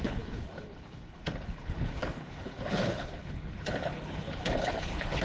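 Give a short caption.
Small boat at sea.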